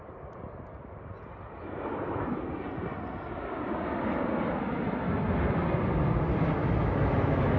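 Twin-engine jet airliner passing low overhead. Its engine noise swells in about one and a half seconds in and keeps growing louder toward the end.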